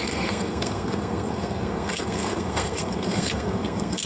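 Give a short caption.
A few short clicks and crinkles from hands handling a small packet, over a steady low hum inside the car.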